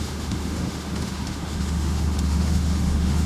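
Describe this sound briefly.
Water pouring and trickling over a steady low mechanical hum from the boat.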